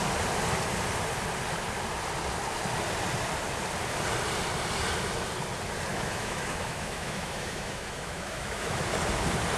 Laguna Verde, Región de Valparaíso, Chile - pacific ocean, waves
Laguna Verde, near Valparaiso, Chile. Sound of the waves and water flowing back over the sand, recorded near a power station
(Sony PCM D50, DPA4060)